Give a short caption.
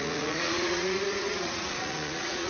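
Off-road vehicle engines running hard on a dirt trail.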